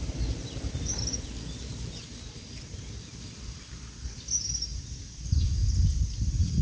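Wind rumbling on the microphone, gusting again about five and a half seconds in, with a bird's short high chirp repeated three times.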